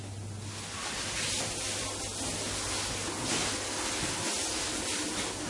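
A couple of light clicks from a door being pushed open, then from about half a second in, water running and splashing in a bathroom tub as a steady hiss.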